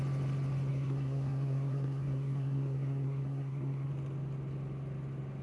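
Helicopter engine and rotor running steadily, heard from inside the cabin: a loud, even drone with a strong low hum.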